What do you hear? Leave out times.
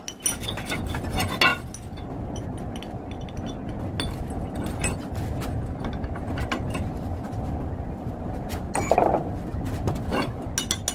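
Arc welding on a steel tube frame.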